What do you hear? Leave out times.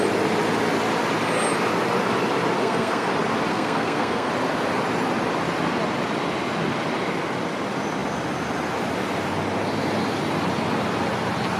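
Road traffic at a city junction: a steady wash of passing vehicles.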